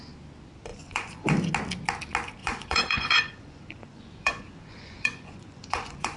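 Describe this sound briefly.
A kitchen knife cutting through a set semolina pudding, its blade clicking against the bottom of a glass baking dish in quick runs of small clinks.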